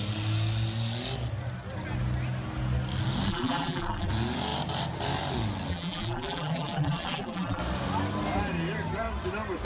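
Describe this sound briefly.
Engines of small four-cylinder and V6 demolition-derby cars revving and running hard, their pitch rising and falling again and again as the cars drive and ram each other.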